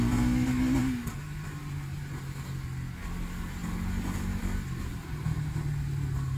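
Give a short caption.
Motorcycle engine pulling along under way.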